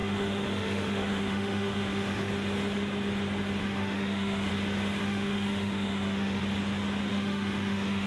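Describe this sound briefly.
John Deere X9 1100 combine harvester running steadily under load while harvesting canola: a constant, even machine drone with a steady low hum.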